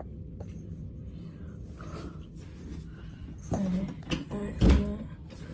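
Handling noise from a phone held in the hand while she moves: a steady low rubbing rumble, a brief murmur of voice near the middle, and one sharp knock about five seconds in.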